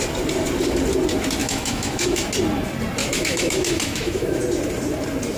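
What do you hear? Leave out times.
Domestic pigeons cooing, low rolling calls repeating over and over.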